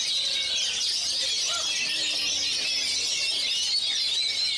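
Many caged oriental magpie-robins singing at once in a contest: a dense, unbroken tangle of rapid high chirps, trills and whistled phrases.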